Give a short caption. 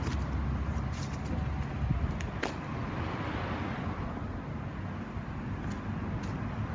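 Footsteps crunching and crackling through dry fallen leaves as someone walks around a parked car, over a steady low rumble.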